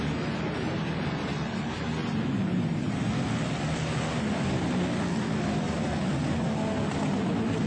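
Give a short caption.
Flat-track racing motorcycles running hard around an indoor track: a loud, steady engine noise with pitches that waver up and down as the bikes circulate.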